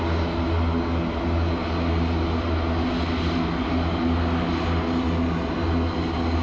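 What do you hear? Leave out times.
Dornier 328's twin turboprop engines and propellers running steadily as the airliner taxis after landing, a constant droning hum with no change in pitch.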